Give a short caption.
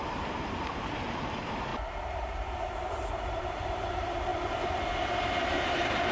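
Electric-hauled freight train passing at speed.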